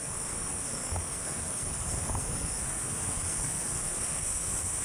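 Artificial pool waterfall pouring into the pool close to the camera: a steady rush and splash of falling water, with a low rumble and a few dull knocks of water against the camera.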